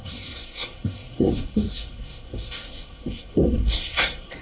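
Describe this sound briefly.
Felt-tip marker writing on a large sheet of paper: faint, short, irregular strokes as letters are drawn.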